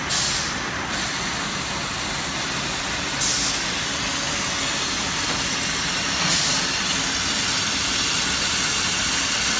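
Automatic roll-cutting machine running, its circular blade head working over rolls of striped tape, with steady mechanical noise. Short high hisses come every three seconds or so, and a longer one near the end.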